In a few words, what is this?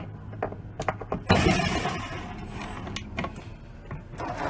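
power screwdriver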